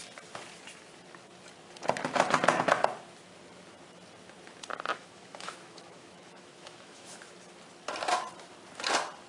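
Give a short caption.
Hands handling a cardboard smartphone box as it is opened: several short bursts of cardboard rubbing, scraping and tapping.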